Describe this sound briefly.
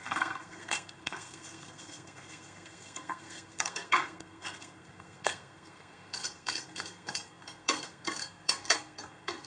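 Stainless-steel slotted skimmer clinking and scraping against a steel saucepan while fried bread rounds are dipped in sugar syrup: many light, irregular clinks with a few short scrapes.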